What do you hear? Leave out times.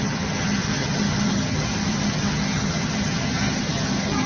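Train passing close by with a loud, steady rolling rumble.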